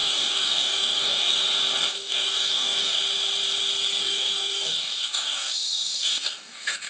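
Dental implant surgical drill in a contra-angle handpiece running through a positioning-guide sleeve at the initial drilling step, with water irrigation and surgical suction giving a steady high hiss over a steady motor hum. The hum stops about four and a half seconds in and the hiss dies away near the end.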